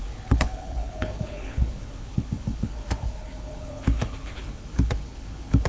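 Computer mouse clicking, a dozen or so short, sharp clicks at irregular intervals, with a faint background hum.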